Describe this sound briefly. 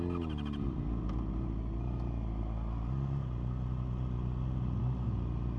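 Yamaha R6 sportbike's inline-four engine idling.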